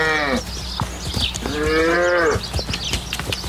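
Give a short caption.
Cattle mooing: about five drawn-out calls in a row.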